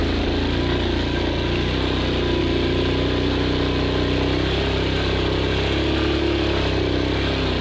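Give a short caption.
Honda Super Cub C50's 49 cc four-stroke single-cylinder engine running under way.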